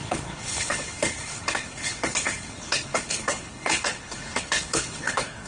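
Sharp, irregular knocks of blades chopping into the branches of a fallen tree, about two or three a second. Near the end a short, steady high tone sounds for under a second.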